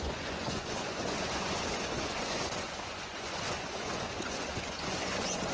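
Footsteps and rustling through wet salal brush, with scattered crackles of leaves and stems and a heavier thump about five and a half seconds in.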